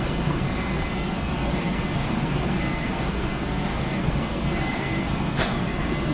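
Steady low background rumble, like a kitchen's fans or machinery running, with a faint high tone that comes and goes and a single sharp click about five and a half seconds in.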